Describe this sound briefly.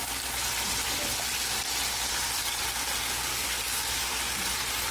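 Cubed pork and chicken sizzling steadily in a pot as their fat renders out, turned now and then with a wooden spatula.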